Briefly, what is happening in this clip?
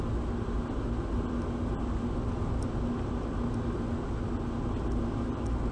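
Steady car-cabin rumble of engine and road noise picked up by a windshield dash cam while driving slowly in town traffic, with a steady low hum throughout.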